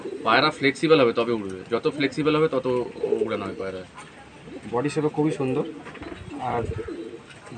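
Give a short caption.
Domestic pigeons cooing repeatedly.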